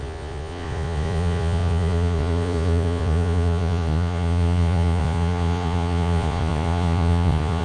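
Honda outboard motor running at cruising speed, a steady deep engine hum with a hiss of churning wake over it. It cuts in abruptly about a third of half a second in and rises a little in pitch and level over the next second or so before holding steady.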